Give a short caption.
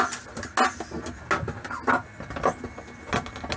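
Irregular clicks and knocks of a beadboard wainscoting panel being handled and set against the wall onto blobs of construction adhesive, over a low steady hum.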